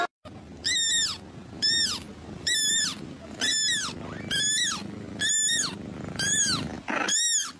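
A very young kitten mewing: about eight short, high-pitched cries, roughly one a second, each rising and falling in pitch.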